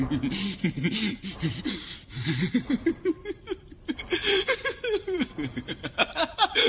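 A man's villainous laugh, dubbed for an anime character, in quick rhythmic pulses that start low and climb steadily higher in pitch.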